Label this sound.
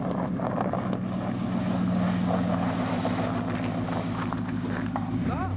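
SUV engine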